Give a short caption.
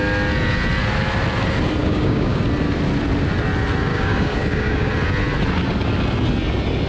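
Yamaha R1's inline-four engine at racing speed, its pitch climbing under hard acceleration and dropping back several times as it shifts and brakes for corners. Heavy wind noise over the onboard microphone.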